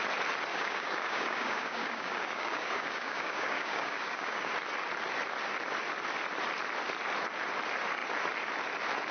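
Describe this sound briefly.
Audience applauding: steady, sustained clapping from a large crowd.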